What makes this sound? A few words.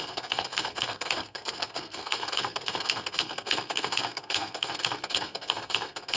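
computer mouse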